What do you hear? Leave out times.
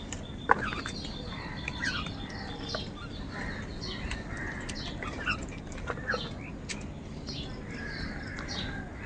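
A flock of house crows feeding.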